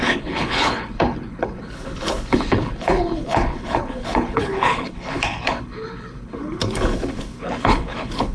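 A knife cutting a dish of Rice Krispies treats into squares: the crisp puffed rice crunches and the blade scrapes and knocks on the bottom of the glass baking dish, in many short, irregular clicks.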